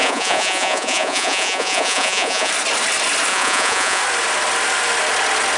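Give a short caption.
T-40AM tractor's diesel engine starting.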